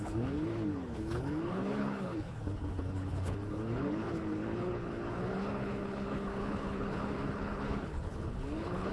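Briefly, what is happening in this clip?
Can-Am Maverick X3 Turbo RR's turbocharged three-cylinder Rotax engine revving up and down as the machine is driven hard.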